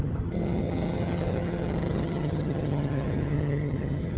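Wind buffeting the helmet or handlebar camera microphone while riding a road bike. From about half a second in, a motor vehicle's engine runs close by as a steady hum.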